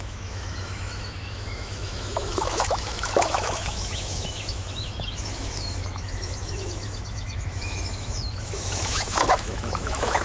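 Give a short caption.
Water splashing and sloshing at the surface as a hooked carp is played on a pole and drawn toward the landing net.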